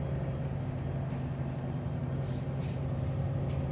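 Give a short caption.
Interior of an Irisbus Citelis 18 articulated city bus under way: the engine and drivetrain run with road noise.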